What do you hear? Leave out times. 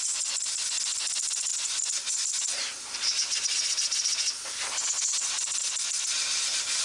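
Car engine idling steadily.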